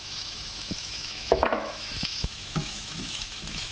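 Diced potatoes and serrano ham frying in a pan with a steady sizzle. A few knocks and scrapes, the loudest about one and a half seconds in, as a frozen cube of tomato concentrate drops in and a spatula stirs.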